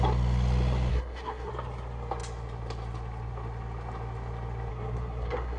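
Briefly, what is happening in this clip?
Takeuchi TB235 mini excavator's diesel engine running steadily under working load with a steady whine over the engine note, as the machine tracks and digs through brush, with scattered cracks of breaking wood and brush.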